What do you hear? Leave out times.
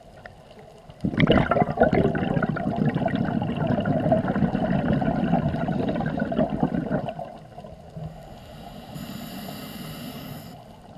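Scuba diver breathing through a regulator underwater.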